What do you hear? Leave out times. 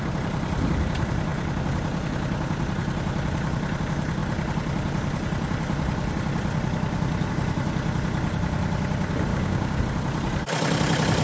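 Ford 1220 compact tractor's diesel engine running steadily at idle.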